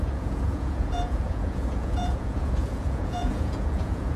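Patient monitor beeping its pulse tone: four short beeps at one pitch, roughly a second apart. Under them runs the steady low rumble of the ambulance's engine.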